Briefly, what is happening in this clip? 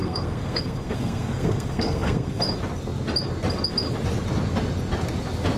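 Ride noise of a moving passenger train car: a steady rumble with frequent clicks and knocks from the wheels on the rails, and short high-pitched squeaks repeating throughout.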